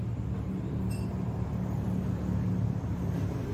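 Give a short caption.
Steady low hum of motor vehicle engines running, with traffic noise behind it and a couple of faint ticks.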